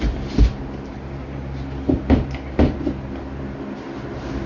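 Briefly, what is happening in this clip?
Flooring planks being set down and locked into place on the floor.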